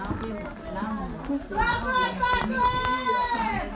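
A young child's high voice calling out in long drawn-out cries, each held about a second and falling away at the end, over background chatter from a room of people.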